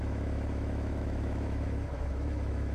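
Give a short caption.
Kawasaki W650 air-cooled parallel-twin engine running on the move, rising in pitch as it accelerates.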